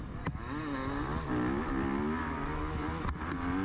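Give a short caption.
Motocross dirt bike engine revving hard while racing: the pitch climbs and drops again and again with the throttle and gear changes.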